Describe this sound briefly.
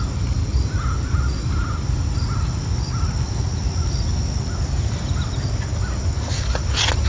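Steady high-pitched trill of crickets in the grass.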